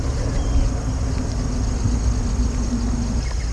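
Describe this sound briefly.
Steady high chirring of insects.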